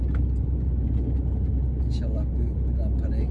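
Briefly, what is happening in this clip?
Lorry engine and road rumble heard inside the cab on a cracked, patched road: a steady low drone with scattered short rattles and knocks.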